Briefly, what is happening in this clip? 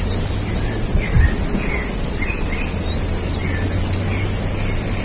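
Steady high-pitched insect drone, with scattered short bird chirps and a low wind rumble.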